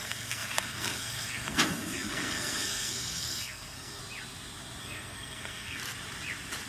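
Green smoke firework igniting: a sharp pop about one and a half seconds in, then a loud hiss of smoke jetting out for about two seconds, settling to a quieter hiss.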